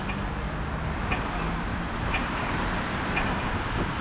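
Wind rumbling on the microphone over steady city street traffic.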